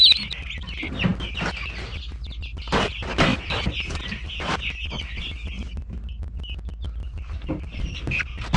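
Black Australorp chicks peeping in a busy chorus, the alarmed cries of chicks being caught by hand, with scattered knocks from the handling. The peeping thins out after about six seconds.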